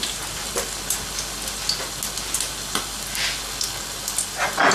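Folded mushroom omelette frying gently in oil in a nonstick pan: sparse, faint crackles and pops of the fat, with a louder cluster of crackling near the end.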